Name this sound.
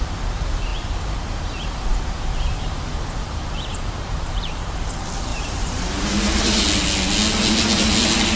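quadcopter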